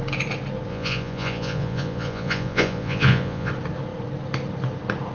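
Plastic action figure being handled and pressed onto its plastic display stand: faint scattered clicks and ticks, with a sharper click about three seconds in.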